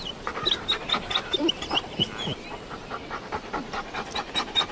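A Belgian Malinois service dog panting quickly and quietly, with a run of short high whining squeaks mixed in.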